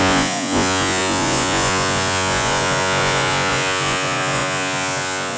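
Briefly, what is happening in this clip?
Off-road 4x4's diesel engine running hard under load as the vehicle churns through deep mud, with mud and water splashing.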